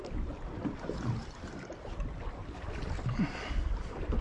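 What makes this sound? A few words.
wind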